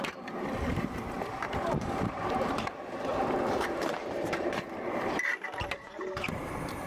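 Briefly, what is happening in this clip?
Stunt scooter wheels rolling on rough concrete, a steady rumble broken by several sharp clacks as the scooters hit ledges and land.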